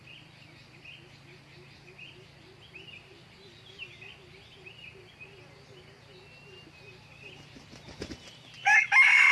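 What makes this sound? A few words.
rooster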